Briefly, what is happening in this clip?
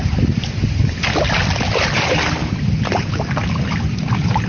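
Irregular splashing of shallow lake water as a hooked fish thrashes at the surface and is hauled in and lifted out, over a steady low rumble.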